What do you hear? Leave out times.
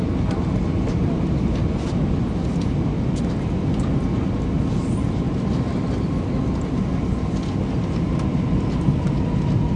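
Steady in-cabin noise of an Airbus A320-232 on descent: the low rumble of airflow and its IAE V2500 engines.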